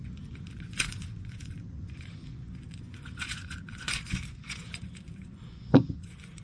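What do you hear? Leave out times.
Metal pliers clicking and clinking against a small topwater lure's treble hooks as the hooks are worked out of a bass's mouth.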